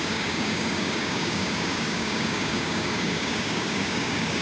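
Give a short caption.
Passenger train hauled by an EP07 electric locomotive, giving a steady rumble that holds at the same level throughout.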